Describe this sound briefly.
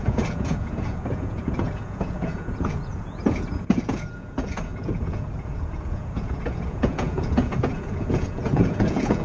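Blackpool Boat tram car 606 running along the track: a steady rumble of steel wheels on the rails, broken by frequent irregular clicks and knocks.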